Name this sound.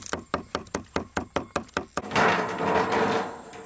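wok wiping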